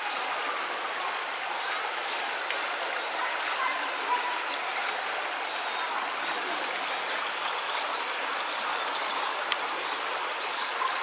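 Shallow forest stream babbling steadily over stones. A few faint, high chirps come about halfway through.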